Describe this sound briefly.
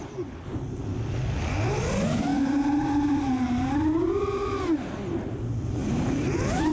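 FPV racing drone's brushless motors and propellers whining.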